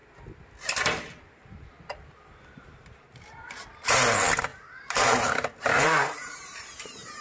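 Handheld electric drill-driver running in short bursts as it drives screws into a speaker cabinet's perforated metal grille: one brief run about a second in, then three quick runs past the middle.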